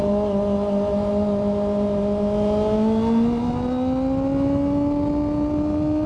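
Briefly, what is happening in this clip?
Kawasaki ZX-25R's 250 cc inline-four engine revving.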